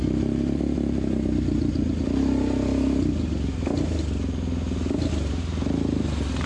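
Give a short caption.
Suzuki DR-Z400SM's single-cylinder four-stroke engine and exhaust, recorded onboard, running at low revs with a steady beat.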